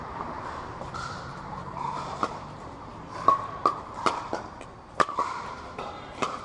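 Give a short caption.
Pickleball paddles striking a hard plastic Dura 40 outdoor ball in a rally.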